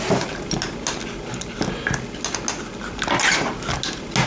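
Light plastic clicks and knocks from a Dromida BX4.18 1:18 RC buggy as its chassis is pressed down and worked on its suspension by hand, with a brief louder scuffing noise about three and a half seconds in.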